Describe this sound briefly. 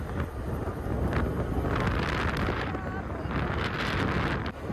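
Heavy wind buffeting the microphone of a scooter moving along a road, with the vehicle's running noise underneath.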